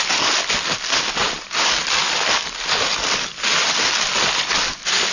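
Footsteps crunching through a thick layer of fallen leaves, one crunch after another at a steady walking pace.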